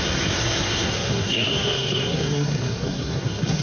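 Steady engine and road noise of a moving bus, heard from inside. A brief vehicle horn toot sounds about one and a half seconds in.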